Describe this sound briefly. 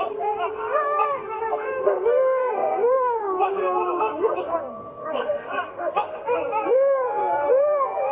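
A chorus of canine howls.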